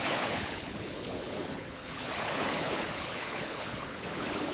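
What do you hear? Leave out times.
Small waves washing up on a sandy beach.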